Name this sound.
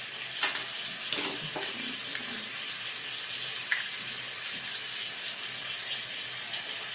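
hiss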